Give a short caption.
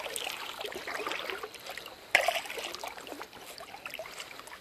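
Kayak paddle strokes in water: splashes and drips from a double-bladed paddle, coming in irregular bursts.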